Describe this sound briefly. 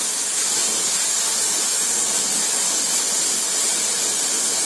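Gas brazing torch flame hissing steadily as it heats a copper pipe joint for brazing.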